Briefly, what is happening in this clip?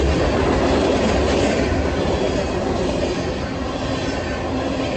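A freight train's tank cars and covered hoppers roll past close by. Steel wheels make a steady rolling noise on the rail, with a rhythmic clickety-clack as the wheelsets cross rail joints.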